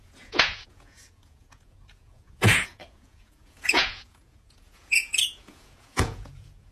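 Baby monkeys calling: a string of short calls spaced a second or two apart, with a quick double squeak just past the middle.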